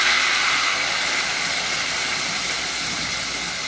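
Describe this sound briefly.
Cooked beans and their broth sizzling as they are ladled into hot oil with browned garlic.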